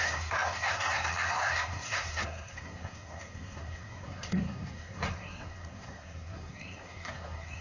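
Kitchen handling noises by a gas stove: a flickering hiss that cuts off after a couple of seconds, then one sharp knock about four and a half seconds in and a lighter click just after, with a few faint high squeaks. A steady low hum runs underneath.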